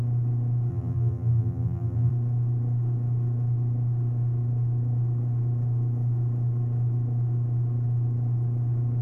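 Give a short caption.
Benchtop metal lathe running steadily, its motor and gear train giving a loud, constant low hum as it turns and cuts a cast lead workpiece.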